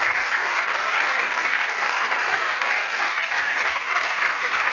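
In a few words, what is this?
applause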